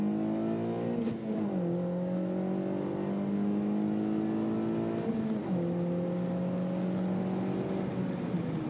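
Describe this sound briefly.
Honda Civic Si's 2.4-litre four-cylinder heard from inside the cabin.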